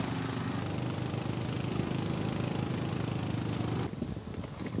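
Engine of a side-by-side utility vehicle running steadily as it drives up a dirt mountain trail, with a rushing noise of the ride over it. About four seconds in, the sound drops suddenly to a quieter rumble with scattered knocks.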